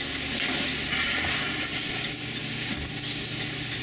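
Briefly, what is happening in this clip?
Insects, such as crickets, trilling steadily in an unbroken high-pitched chorus.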